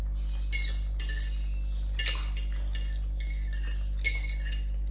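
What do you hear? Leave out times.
Cutlery clinking against a dish while eating: a dozen or so light, ringing clinks at irregular intervals.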